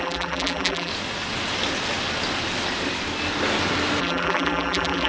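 Chicken pieces sizzling steadily as they shallow-fry in hot oil in a frying pan.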